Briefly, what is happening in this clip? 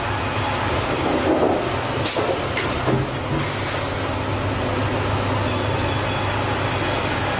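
Sawmill headrig running: a band saw cutting a squared cant on a Hurdle log carriage, a steady loud mechanical din.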